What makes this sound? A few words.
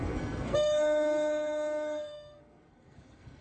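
diesel locomotive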